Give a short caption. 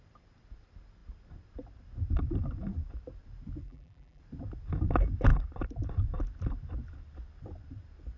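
Irregular knocks, thumps and rattles on a plastic fishing kayak, over a low rumble from the rattling camera mount, while a hooked carp is played beside the boat.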